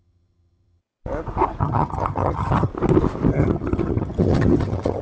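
After about a second of dead silence the sound cuts in: a person's voice making short non-word sounds, mixed with irregular knocks and handling noise.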